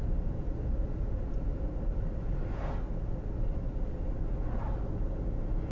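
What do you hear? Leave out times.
Steady low road and engine rumble inside a car's cabin cruising at about 50 mph. A few times it is broken by the brief whoosh of an oncoming vehicle passing.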